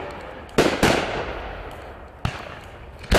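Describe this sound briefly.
Aerial firework shells bursting.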